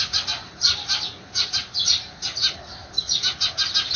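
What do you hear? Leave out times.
Eurasian tree sparrows chirping, a dense, continuous run of short, high chirps.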